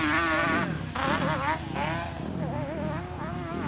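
Engines of a quad ATV and a dirt bike climbing a steep dirt hill at full effort, their pitch wavering up and down as the revs rise and fall.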